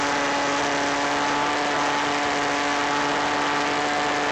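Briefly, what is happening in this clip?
Onboard sound of an FPV model plane's electric motor and propeller.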